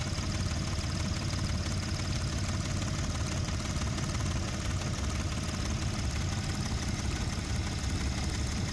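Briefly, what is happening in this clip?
Audi 3.2-litre V6 idling steadily with its valve cover off and the camshafts exposed, with a fast, even knocking noise. The owner, facing crank/cam correlation codes, is pretty sure it needs timing chains.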